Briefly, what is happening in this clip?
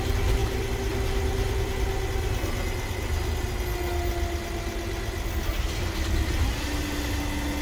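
Dennis Trident double-decker bus's engine and automatic transmission heard from the upper deck as the bus drives, a strong low rumble under a pitched drone.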